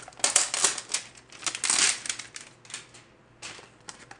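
Cardboard trading-card box being handled and its taped end flap pried open: a run of sharp crackles and clicks of cardboard and tape, loudest about two seconds in, thinning out afterwards.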